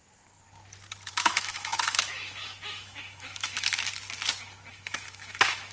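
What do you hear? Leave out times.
African elephant tearing up grass with its trunk.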